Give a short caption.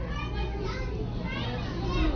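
Many children's voices chattering and calling out at once, a busy babble of young visitors, over a low steady hum.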